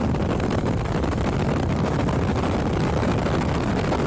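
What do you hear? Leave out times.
Helicopter in flight, heard from on board: a steady, loud engine and rotor noise that does not let up.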